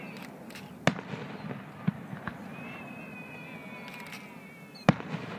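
Aerial fireworks shells bursting: two loud bangs about four seconds apart, with a few smaller pops between.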